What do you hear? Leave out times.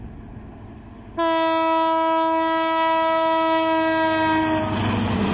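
TCDD DE 22000-class diesel-electric locomotive (DE 22 057) hauling a passenger train: its engine grows louder as it approaches.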